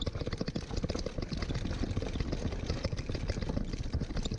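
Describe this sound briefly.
Mountain bike riding fast down a rough dirt downhill trail: steady wind rush and rumble on the rider's camera microphone, with the bike's rattling and clattering over rocks and ruts.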